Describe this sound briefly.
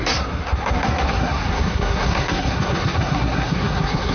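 Diesel engine of a three-wheeled công nông dump truck running with a steady fast chug while its hydraulic tipper raises the loaded bed.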